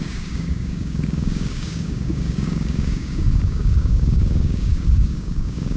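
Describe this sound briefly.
Pregnant cat purring steadily as her belly is stroked, with a few soft rustles of a hand moving over fur.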